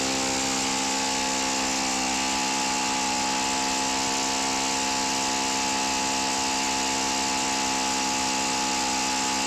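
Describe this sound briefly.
Enya 90 four-stroke glow-fuel model airplane engine, running unmuffled and turning a 14x8 propeller at a steady, high speed.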